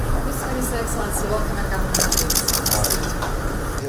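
Camera shutters clicking in rapid bursts, the densest run about halfway through, over people talking.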